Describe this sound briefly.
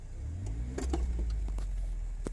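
Car engine and tyre rumble heard from inside the cabin as the car creeps forward.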